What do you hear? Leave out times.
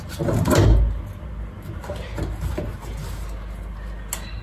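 Irregular clinks and knocks of hand tools and metal engine parts being handled during cylinder-head disassembly, with a few louder knocks scattered through.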